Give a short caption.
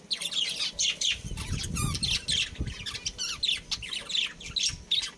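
Aviary birds, budgerigars among them, chirping and squawking in many short, high calls that overlap. A few low, muffled thumps come in between.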